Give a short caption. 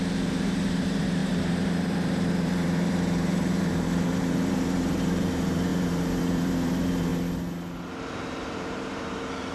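TimberKing 2520 band sawmill running steadily as it saws hardwood logs into boards: a constant engine hum with several steady low tones over a dense hiss.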